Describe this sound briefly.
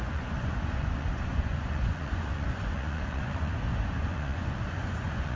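Steady rumble and running noise of a Tokaido Shinkansen Kodama train at speed, heard inside the passenger cabin.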